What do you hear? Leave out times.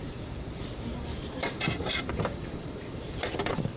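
Large kitchen knife paring the rind off a whole melon, with about half a dozen sharp, irregularly spaced clicks and knocks as the blade and the cut peel meet the tray.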